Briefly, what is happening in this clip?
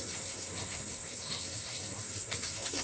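A steady, high-pitched drone of insects runs without a break. Scattered light clicks and taps come over it, from the piglets' trotters on the concrete floor and the sow eating from her trough.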